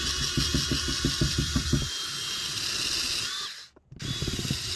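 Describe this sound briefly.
Cordless drill running in reverse with an 11/64-inch bit, opening up existing screw holes in a boat's gelcoat sidewall. The motor whines steadily in four runs broken by brief pauses.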